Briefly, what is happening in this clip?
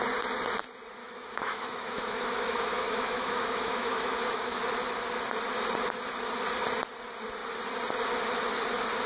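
Honey bee swarm in flight: the steady, dense buzzing hum of many bees in the air.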